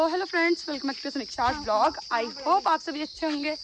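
A steady high-pitched drone of insects, with a woman talking over it almost without pause.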